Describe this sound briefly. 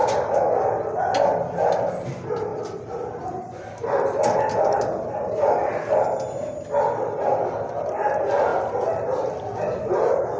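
Many dogs barking at once in an animal shelter's kennel block, a steady din that never lets up.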